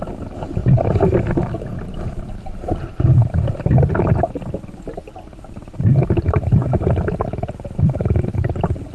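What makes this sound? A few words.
underwater water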